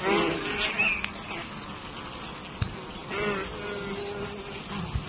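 Honeybees on the brood comb buzzing faintly, in short buzzes that come and go, with a longer buzz after about three and a half seconds.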